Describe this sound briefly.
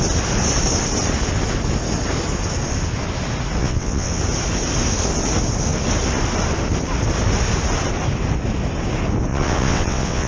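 Steady rush of wind over a helmet camera's microphone while kite-skiing, mixed with a high, continuous hiss of skis sliding over hard, wind-crusted snow.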